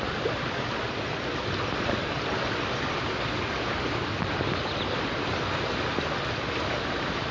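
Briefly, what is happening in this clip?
Steady rushing of flowing river water.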